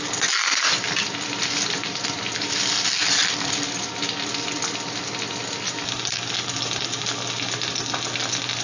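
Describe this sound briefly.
Oil frying in a pan on an induction hob.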